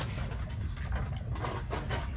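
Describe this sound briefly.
A dog panting and whining faintly over a low steady hum.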